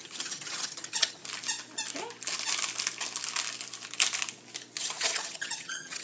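Foil-lined snack wrapper crinkling with irregular crackles as it is peeled open by hand.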